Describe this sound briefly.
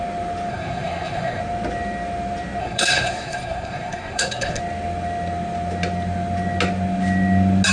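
A metal spoon knocking and clinking against a stainless steel pot as cooked potatoes are scooped out of it: about a dozen sharp separate knocks spread out.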